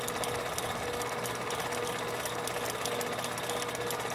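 A motor running steadily: an unbroken whirr with a fast fine rattle and a steady hum.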